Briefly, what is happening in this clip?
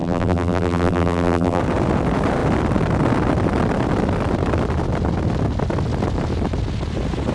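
Steady road and wind noise from a moving car, with wind rushing over the microphone.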